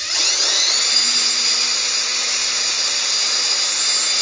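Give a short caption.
Power drill with a 1/8-inch bit drilling a standoff hole through a paper template into a metal panel.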